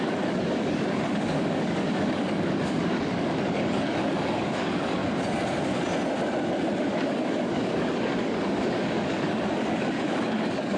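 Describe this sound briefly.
Freight cars rolling past on the rails: a steady rumble and clatter of steel wheels.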